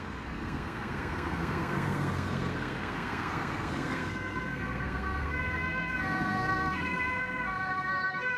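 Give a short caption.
German two-tone emergency-vehicle sirens (Martinshorn) switching steadily between a high and a low note as the vehicles pass.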